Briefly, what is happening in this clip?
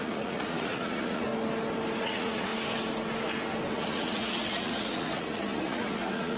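Steady machinery hum with a constant low tone under an even haze of noise, with brief scraping as a large glued-up wood panel is slid out of the press.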